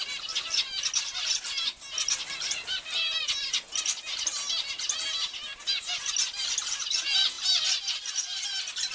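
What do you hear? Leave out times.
A flock of zebra finches calling.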